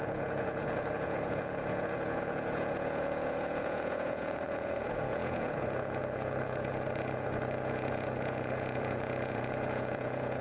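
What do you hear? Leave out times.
Motorcycle engine running at road speed, heard from on the bike with a steady rush of wind noise.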